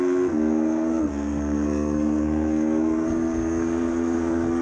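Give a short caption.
Racing motorcycle engine in a 300-class road race held at high revs, with wind rumble on the onboard microphone.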